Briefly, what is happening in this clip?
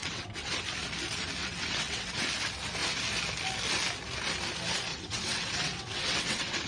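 Clear plastic packaging bag crinkling and rustling in the hands as a microphone pop shield is handled inside it.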